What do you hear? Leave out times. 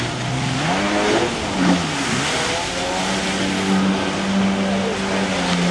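Stand-up jet ski engine revving as the rider works the throttle through spins, over the rush of water spray. The engine pitch holds steady.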